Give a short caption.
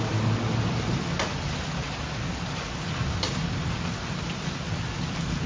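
Steady rain falling.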